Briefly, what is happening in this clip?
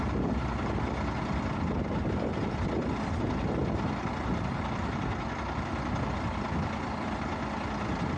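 1995 International 4900 truck's diesel engine running steadily while its National N80 crane is worked and the boom swings round.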